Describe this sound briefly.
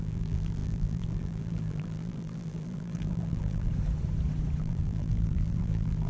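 Steady low hum of a running engine.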